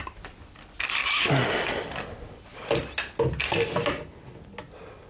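Axminster Trade parallel jaw clamp being fitted across a glued-up box: the sliding jaw scrapes along the steel bar, with a few sharp clicks and knocks about two and a half seconds in as the jaws meet the wood.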